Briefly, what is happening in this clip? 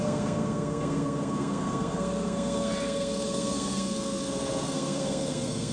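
Keihan 6000-series electric train standing at the platform with its onboard equipment running.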